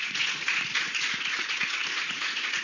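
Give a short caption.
Audience applauding.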